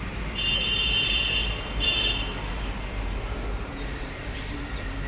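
Steady low rumble of a vehicle or traffic, with two high-pitched beeps: a longer one about half a second in and a shorter one about two seconds in.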